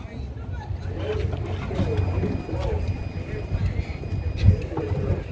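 Power sliding side door of a VW Caravelle closing after a key-fob press: a low rumble as it runs shut, with a faint high tone sounding on and off partway through. It ends in a thump as the door latches about four and a half seconds in.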